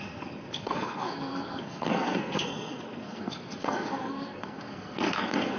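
Tennis rally: rackets striking the ball in turn, sharp pops every one to two seconds, with softer ball bounces between them.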